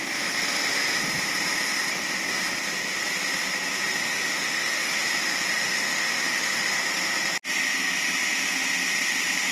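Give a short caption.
Large horizontal band sawmill running and sawing a log, a steady mechanical noise with a high-pitched whine from the blade.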